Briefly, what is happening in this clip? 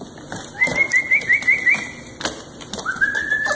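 Puppies whining.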